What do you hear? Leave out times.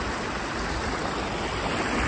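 Mountain creek rushing: a steady dense rush of water, with a few low thumps on the microphone.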